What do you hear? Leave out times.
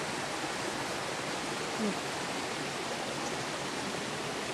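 Running water of a forest stream, a steady even rushing.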